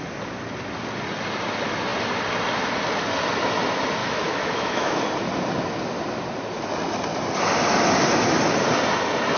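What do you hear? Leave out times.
Small sea waves washing up on a sandy beach.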